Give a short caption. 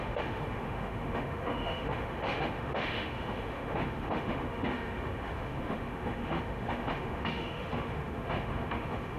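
Passenger train coach running along the track, heard from its open doorway: a steady rumble of wheels on rail, broken by frequent irregular clicks and knocks from the wheels over the rails.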